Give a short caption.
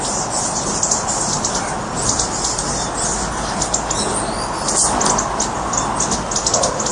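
Hummingbirds chipping and twittering at a feeder: runs of rapid, high, dry chips come and go throughout.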